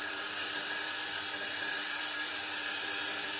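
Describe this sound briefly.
U-UA5025 mini CNC wood-turning lathe running, its spindle spinning a wooden makeup-brush handle while the tools cut it, a steady high-pitched whine over a rough cutting hiss.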